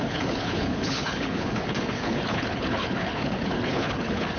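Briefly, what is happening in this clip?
Freight train rolling past.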